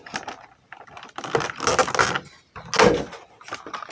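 Irregular clicks, rustles and knocks of something being handled, with one sharp knock about three seconds in.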